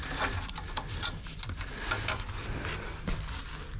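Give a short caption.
Crinkling and rustling with scattered small clicks from hands working on truck wiring and a connector, over a steady low hum.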